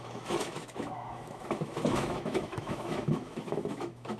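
Cardboard packaging rustling, with scattered light knocks and clicks, as small product boxes are handled and lifted out of a shipping box.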